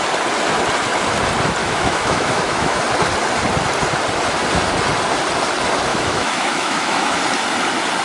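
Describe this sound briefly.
Rushing stream tumbling over rocks.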